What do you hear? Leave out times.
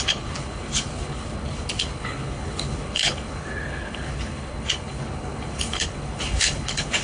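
Scattered small clicks and knocks of a plastic-and-metal phone clamp and ball head being handled on a selfie stick.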